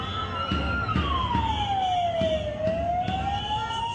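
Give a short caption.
A siren wails in slow sweeps.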